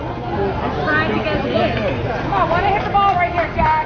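Several people talking and calling out over one another, with no single clear voice.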